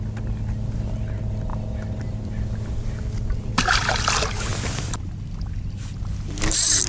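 Small largemouth bass dropped back into the lake, splashing into the water about four seconds in, over a low steady hum. A louder burst of noise comes near the end.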